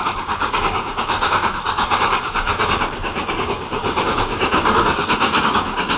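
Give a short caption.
Ex-LNER V2 class 2-6-2 steam locomotive working hard with a freight train up a 1 in 75 gradient, its exhaust and the clatter of the train growing steadily louder as it approaches.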